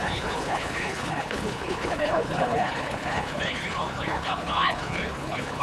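Shouts and calls of young rugby players and spectators across the pitch, many voices overlapping with no clear words, and a louder rising call about four and a half seconds in. A steady low hum runs underneath.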